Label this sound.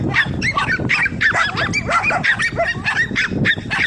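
dog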